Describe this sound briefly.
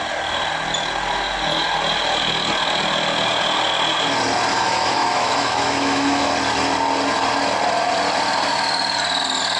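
Milling machine running with an end mill cutting, widening a slot in a metal casting held in a vise: a steady motor whine with the chatter and squeal of the cut.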